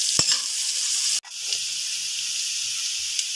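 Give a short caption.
Garlic, ginger and onion sizzling in hot oil in a wok.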